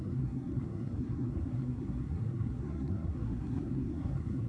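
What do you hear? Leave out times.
Steady low cabin drone of a Boeing 767-300 in flight: the noise of its twin jet engines and the airflow over the fuselage, heard from a window seat over the wing, with a steady hum at the bottom.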